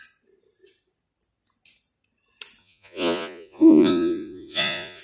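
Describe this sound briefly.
A metal spoon clinks and scrapes against a ceramic plate several times. The sound is a series of short, sharp strikes, some of them ringing briefly.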